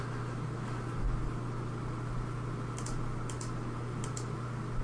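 Several light, sharp clicks of computer keys in quick pairs and threes, starting about three seconds in, over a steady low electrical hum.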